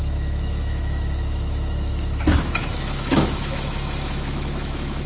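School bus turbo diesel engine idling steadily, heard from the driver's seat. Three sharp clicks sound over it, the loudest about three and a half seconds in.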